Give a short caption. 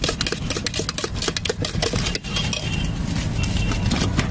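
Steel spoon clinking and scraping rapidly against a steel bowl while bhel mix of puffed rice is stirred and tossed, over a steady low rumble.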